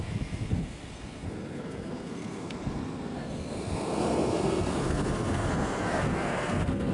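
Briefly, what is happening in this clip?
Ocean surf washing onto the beach, with wind rumbling on the microphone.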